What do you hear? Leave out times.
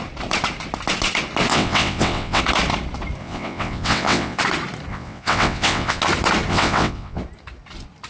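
Firecrackers going off in dense, irregular cracks and pops.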